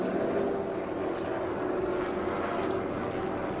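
A pack of NASCAR Cup Series stock cars running at speed, their V8 engines blending into a steady, even drone.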